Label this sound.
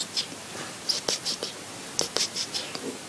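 cat litter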